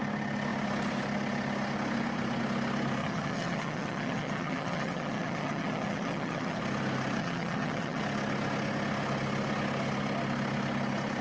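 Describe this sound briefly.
New Holland Boomer 3045 compact tractor's diesel engine idling steadily, heard faintly.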